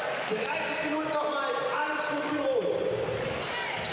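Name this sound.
crowd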